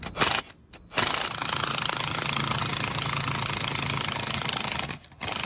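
Cordless impact wrench hammering on the forcing screw of a two-jaw bearing puller, drawing the ball bearing off the rotor shaft of a Tesla Model S drive-unit motor. A few short bursts come first, then a steady run of about four seconds, and one more short burst near the end.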